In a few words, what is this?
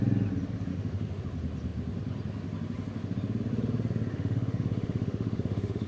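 vehicle engine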